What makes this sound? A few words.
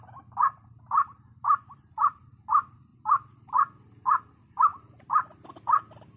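bird call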